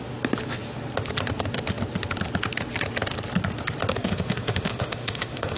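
Typing on a computer keyboard: an irregular run of quick key clicks, starting about half a second in.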